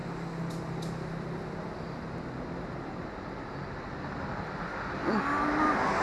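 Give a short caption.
Road traffic.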